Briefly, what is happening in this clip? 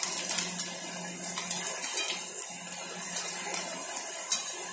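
Dried rice vadam (vathal) deep-frying in hot oil.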